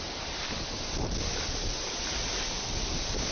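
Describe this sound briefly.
Steady rush of a tall waterfall and shallow water running over rocks at its foot, with wind and spray buffeting the microphone in uneven low gusts.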